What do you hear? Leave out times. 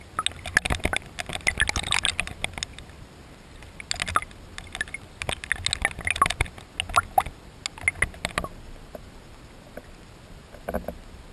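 Water sloshing and crackling around an underwater camera.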